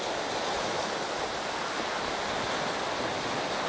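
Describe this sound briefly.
Steady rushing noise that slowly swells and eases, with no distinct events.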